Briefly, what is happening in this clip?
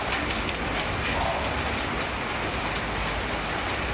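Heavy rain from a hailstorm falling steadily on tile roofs, with many sharp ticks of close impacts.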